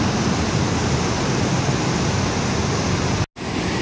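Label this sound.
floodwater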